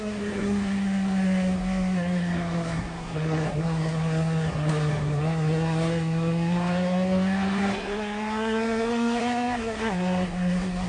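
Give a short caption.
Fiat 124 Coupe race car's four-cylinder engine heard from inside the cockpit, held high in the revs at racing speed.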